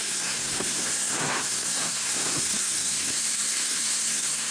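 Walk-behind concrete power trowel's engine running steadily while its rotating blades work a wet slab, with a strong steady hiss over the engine hum. A brief rush of noise comes about one and a half seconds in, and the engine note shifts slightly a little after three seconds.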